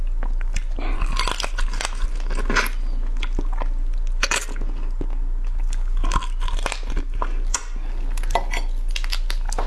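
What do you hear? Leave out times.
Close-up crunching and chewing of crab: crab legs and shell bitten and cracked between the teeth and chewed, with many small crackles throughout. A steady low electrical hum runs underneath.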